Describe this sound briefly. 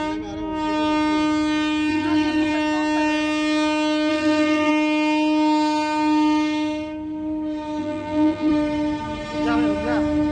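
Diesel locomotive horn sounding one long, steady-pitched blast.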